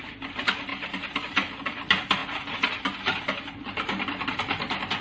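Yogurt being beaten by hand in a large plastic bowl: a fast, even run of light clicks and wet scrapes as the utensil strikes the bowl's side over and over.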